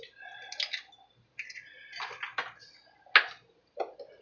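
Eggs being tapped on the rim of a mixing bowl and cracked open by hand: a scatter of small, sharp taps and shell crackles, the loudest a little past the middle.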